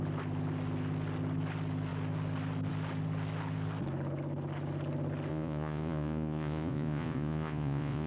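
Boat engine running steadily at speed while the mullet seine is paid out over the stern, with its pitch shifting abruptly about four seconds in.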